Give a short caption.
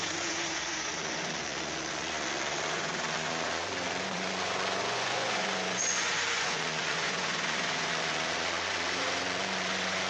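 Subaru WRX STI's turbocharged flat-four pulling hard under load on a chassis dyno, its revs climbing slowly and steadily through a long run.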